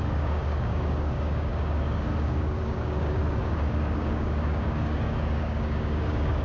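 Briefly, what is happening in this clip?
Piper PA-18 Super Cub floatplane's 150-horsepower four-cylinder engine and propeller droning steadily in cruise, with wind noise over a camera mounted outside the airframe.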